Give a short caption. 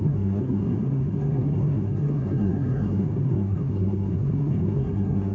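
Steady cabin drone of an ATR 42-600 turboprop airliner in flight, heard from a window seat beside the propeller. A deep, even hum of propeller and engine tones sits over a constant rush of air noise.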